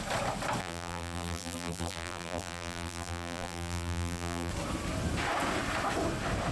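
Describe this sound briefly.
Suzuki 4x4s crawling slowly down an overgrown dirt track.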